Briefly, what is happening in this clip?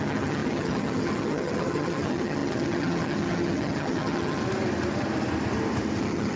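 Small engine of a portable concrete mixer running steadily at constant speed during a concrete pour.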